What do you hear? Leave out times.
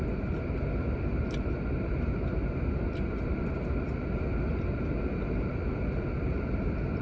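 Steady hum of a parked car running, with its heater fan blowing, heard inside the cabin. A few faint clicks come and go over it.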